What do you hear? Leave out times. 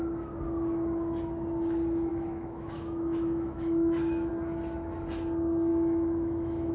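Crystal singing bowls ringing: one steady low tone held throughout, swelling and fading in loudness.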